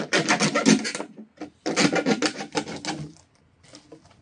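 A knife sawing and scraping into a plastic drink bottle, the plastic rasping and crackling in two spells of quick strokes before it dies down near the end.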